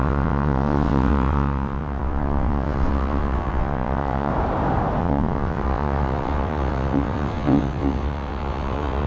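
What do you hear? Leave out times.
Low steady rumble of an idling truck engine with road traffic swelling and fading.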